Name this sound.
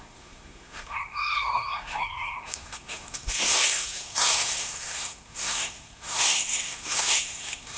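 chicken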